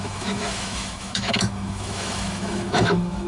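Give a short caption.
Small metal pins and retaining clips being fitted into the plastic lock-cylinder plate of a BMW K1200LT top case: irregular clicks, taps and light knocks of metal on hard plastic.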